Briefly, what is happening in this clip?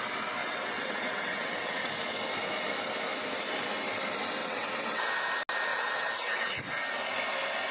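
Hot air rework gun blowing steadily, heating the graphics chip on a laptop motherboard.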